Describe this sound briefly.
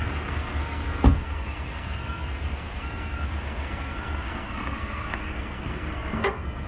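Hyundai Porter II truck's engine idling steadily, a constant low hum. A few sharp knocks sound over it.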